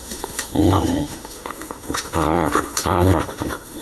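Dog growling in three short grumbles during rough play over a ball, with a few light clicks between them.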